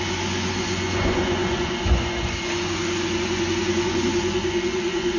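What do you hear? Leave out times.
Hot-water carpet extraction machine sucking through a stainless steel floor wand on carpet: a steady vacuum hum with one constant tone and hiss.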